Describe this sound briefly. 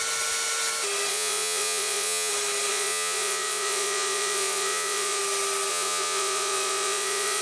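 Electric chainsaw in an Alaskan chainsaw mill ripping a log lengthwise, its motor running with a steady whine under load.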